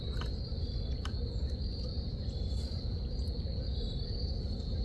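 Insects trilling steadily in one high, unbroken note, with a few faint clicks in the first second or so.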